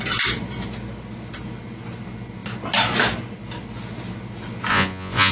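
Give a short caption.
Small folding metal pot stand being handled and set down on a table: several short, sharp metal clicks and clacks.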